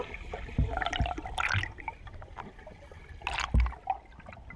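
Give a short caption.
Water rushing and bubbling around a GoPro's underwater housing as a freediver swims upward.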